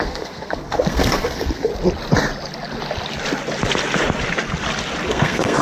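A hooked fish, likely a bartailed flathead, thrashing and splashing at the surface beside concrete breakwater blocks, over a wash of sea water; irregular sharp splashes come and go throughout.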